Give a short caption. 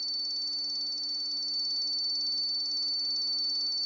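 Piezo buzzer on a gate-remote radio receiver board sounding one long, steady, high-pitched tone, the signal that the receiver is in remote self-learning mode.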